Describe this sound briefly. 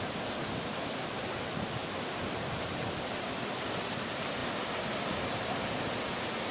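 Waterfall pouring down a layered rock face into a pool: a steady, loud rush of falling water that holds constant throughout.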